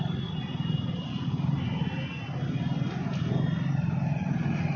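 A state transport bus's engine running close by as the bus pulls past, a steady low rumble that fades as it goes.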